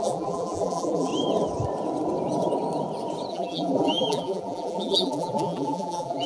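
Small songbirds at seed feeders giving short, quiet chirping calls every second or two, with light clicks and taps from birds pecking and shifting on the feeders. One sharp tap comes a little past the middle.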